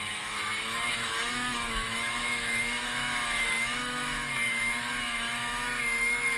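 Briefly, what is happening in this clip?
Snowmobile engine on a hard hill climb: it runs at moderate revs.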